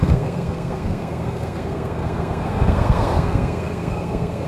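Honda Gold Wing's flat-six engine running steadily while the motorcycle is ridden, with wind rushing over the microphone.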